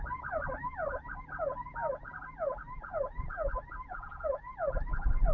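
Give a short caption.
Ambulance siren sounding a fast yelp.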